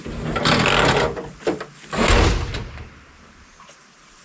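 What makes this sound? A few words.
door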